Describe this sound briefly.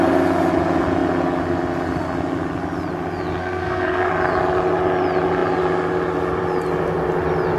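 Paramotor trike engine droning as the craft flies past low.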